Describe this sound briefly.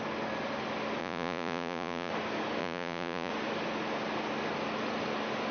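A homemade tractor's two engines, one a Hino diesel, and its tractor-mounted Fimaks forage harvester running steadily under load while cutting and chopping standing maize for silage. It is a dense, loud machine noise with a constant low hum.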